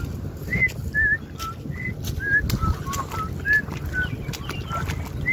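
Birds calling: a run of short whistled chirps at shifting pitches, about two a second, some arching up and down, with a few sharp clicks among them.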